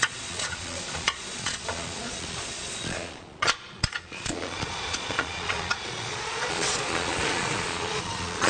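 Pneumatic impact wrench working the last 19 mm bolt off a lower control arm, among many sharp metal clicks and clinks of tool on bolt. The air-tool noise grows thicker near the end.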